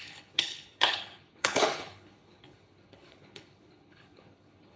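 Kitchen utensils and dishes clattering: four sharp clanks in the first two seconds, the last one longer, then a few faint ticks.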